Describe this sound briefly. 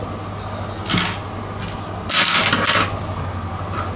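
Plastic Lego bricks being handled and pressed together.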